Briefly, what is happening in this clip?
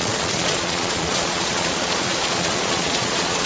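Steady rain: an even hiss of many drops falling, with a few louder single splashes scattered through it.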